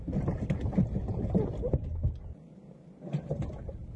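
Fishing gear being handled in a small boat: a string of clicks, knocks and clatters, mixed with indistinct low voices.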